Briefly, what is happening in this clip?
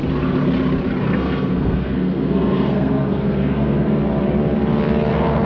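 Several North American T-6 Texan propeller planes with nine-cylinder radial engines flying past overhead in formation.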